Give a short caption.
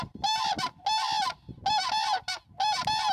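Common cranes (koonj) giving their trumpeting unison call with heads thrown back.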